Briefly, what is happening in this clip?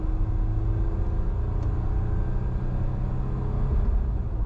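In-cab sound of a 1995 Nissan Pathfinder WD21 driving on the highway: its 3.0-litre V6 engine running under steady road and wind noise.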